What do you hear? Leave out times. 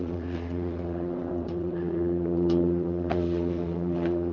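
Scattered light clicks and taps of a brass flare fitting and copper gas line being handled and threaded by hand.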